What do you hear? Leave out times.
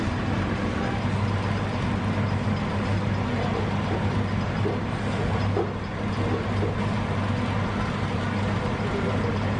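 Steady low machine hum under a constant wash of noise, with indistinct voices in it.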